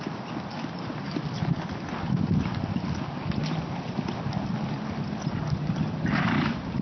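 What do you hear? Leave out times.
A two-year-old horse loping on soft arena dirt, its hoofbeats faint and muffled.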